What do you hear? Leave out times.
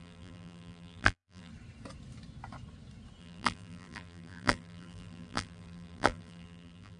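Bamboo being chopped with a machete on a wooden chopping block.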